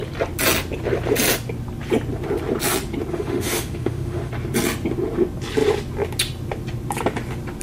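Red wine being tasted: a series of short, sharp slurps as air is drawn through the wine in the mouth, with swishing, and the wine spat into a spit bucket partway through.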